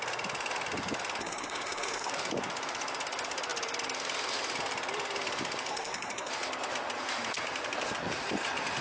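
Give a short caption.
Bicycle ridden over grass and rough ground: the rear hub's freewheel ratchet ticks while coasting, over a steady rushing noise.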